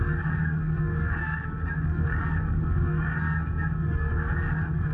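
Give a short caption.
Logbullet miniforwarder's engine running steadily as the machine drives along a snowy forest track, with a rhythmic pulsing higher up in the sound.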